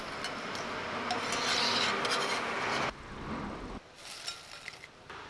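Crisp fried pappadam pieces rustling and rasping against a perforated steel skimmer over hot frying oil, a dense rustle that cuts off about two and a half seconds in. After that come lighter crackles and clicks as the crisp pieces are tipped into a glass bowl.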